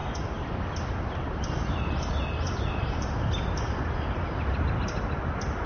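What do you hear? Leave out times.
Small songbirds chirping in short repeated phrases of high notes, over a steady low background rumble.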